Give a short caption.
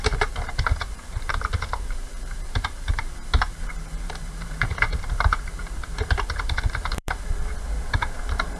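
Typing on a computer keyboard: a fast, uneven run of key clicks as a long command is entered, over a low background hum.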